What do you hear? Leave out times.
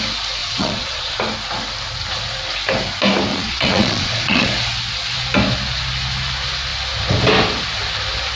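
Wooden spatula stirring minced meat in a spiced tomato sauce in a frying pan, with a dozen or so irregular scrapes and knocks against the pan.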